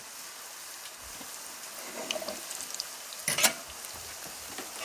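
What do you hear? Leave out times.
Ciuriși dough pieces frying in hot oil in a frying pan, a steady sizzle. A few short sharp pops or knocks cut through it.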